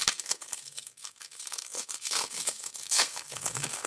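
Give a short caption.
Foil-lined wrapper of a 1994 Topps Stadium Club baseball card pack crinkling and tearing as it is ripped open and the cards are pulled out: a dense run of sharp crackles.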